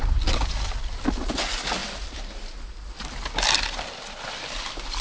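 Rustling and crunching of leaves and brush in short bursts, loudest about three and a half seconds in, as palm fronds are handled. Wind rumbles on the microphone at the start and dies away after about a second and a half.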